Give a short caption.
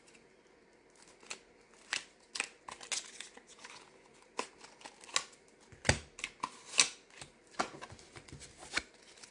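A deck of tarot cards being handled and shuffled.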